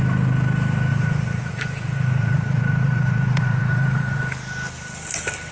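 A low steady motor hum that drops away about four and a half seconds in, with a thin high steady tone above it. A few sharp clicks, footsteps on leaf litter, come near the middle and end.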